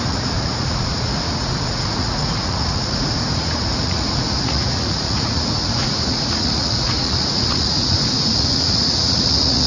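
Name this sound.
insects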